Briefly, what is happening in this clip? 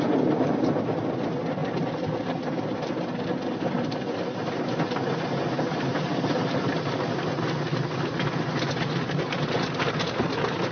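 Automatic car wash machinery running, a steady rumbling hum with a continuous hiss.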